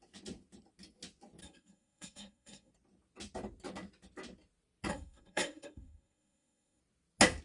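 Screwdriver working the terminal screws on a fire alarm speaker strobe's mounting plate: a quick run of small ticks and scrapes, then a few louder knocks of metal and plastic being handled, the loudest one near the end.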